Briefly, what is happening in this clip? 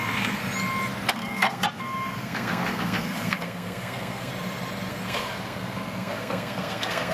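Heavy diesel scrap-yard machinery running with a steady low hum.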